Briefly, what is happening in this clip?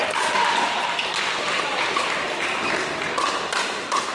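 Pickleball paddles striking a plastic pickleball in a doubles rally, a sharp hollow pock with each hit.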